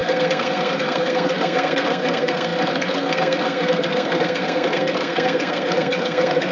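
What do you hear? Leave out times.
Eight-cylinder Stirling engine running steadily: an even, rapid mechanical clatter from its moving parts over a steady hum.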